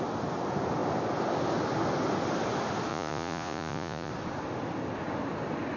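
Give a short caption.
Ocean shorebreak: small waves breaking on a sandy beach and washing up the sand, rising and falling in level.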